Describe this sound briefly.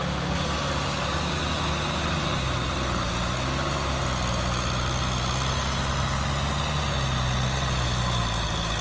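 Diesel tractor engines running steadily while working a flooded, muddy rice paddy, their note shifting up and down with the load and throttle.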